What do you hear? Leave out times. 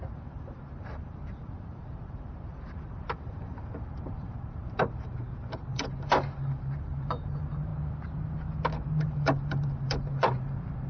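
Scattered clinks and knocks of metal hand tools (wrenches and a ratchet) being picked up and handled over an engine bay.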